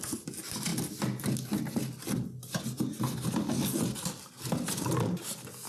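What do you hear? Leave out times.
Cardboard and foam packing being pulled out of a new microwave oven: continuous rustling and scraping of cardboard, with light clicks and knocks throughout.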